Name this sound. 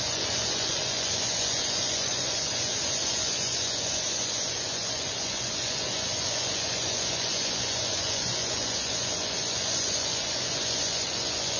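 spray gun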